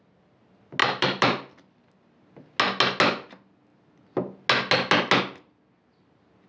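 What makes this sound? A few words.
chisel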